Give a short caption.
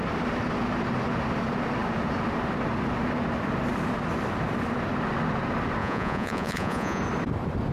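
Steady outdoor street background noise with a low, even hum, like distant traffic.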